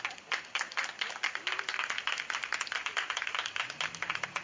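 A small audience applauding, the separate hand claps coming through distinctly, several a second.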